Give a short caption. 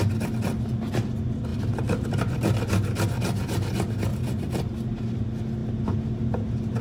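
Vegetables being grated by hand on a stainless steel box grater, a long run of repeated scraping strokes with a few short pauses.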